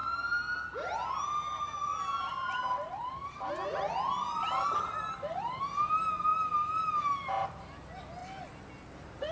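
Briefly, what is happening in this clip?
Emergency vehicle siren sounding in repeated cycles, each sweeping quickly up in pitch and falling slowly back.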